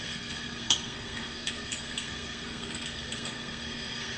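Metal fork clinking against a china plate a handful of times while food is cut and eaten, the sharpest click about a second in, over a steady background hum.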